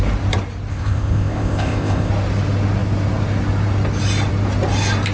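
A cleaver knocks once on a wooden chopping block about half a second in, over a steady low hum. A few seconds later come several short scraping, rubbing sounds as a foam takeaway box of sliced char siu is handled.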